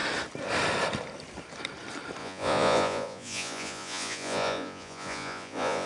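A person breathing hard close to the microphone, one rushing breath about every second, from the exertion of walking uphill.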